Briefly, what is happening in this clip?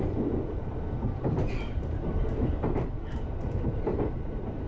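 Shinano Railway SR1 series electric train running at speed, heard from inside the car.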